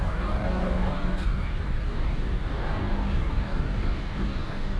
Fuqian Rd., Miaoli City - Next to the tracks
Next to the tracks, The train runs through